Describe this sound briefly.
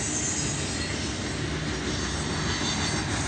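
Double-stack container well cars of a freight train rolling past steadily, steel wheels rumbling on the rails, with a high wheel squeal at times.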